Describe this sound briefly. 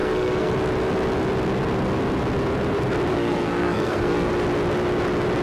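AF01 open-wheel race car's engine heard loud from the cockpit on a flying lap.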